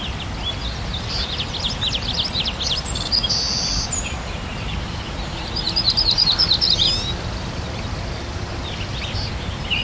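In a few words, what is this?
bird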